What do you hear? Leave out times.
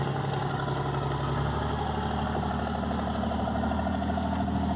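Riverboat diesel engine running steadily.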